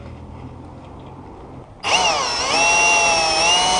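AEG cordless drill driving a tack screw into the plywood: after a quieter first half, the motor starts about halfway through and whines loudly, its pitch dipping and recovering as it runs under load.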